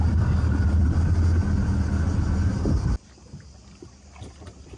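Boat engine running with a steady low hum, stopping abruptly about three seconds in. After it, only faint scattered clicks remain.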